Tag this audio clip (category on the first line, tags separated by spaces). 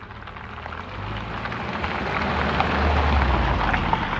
Sound effects > Vehicles
car combustionengine driving